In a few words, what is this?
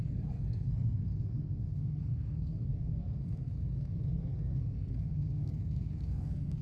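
car engine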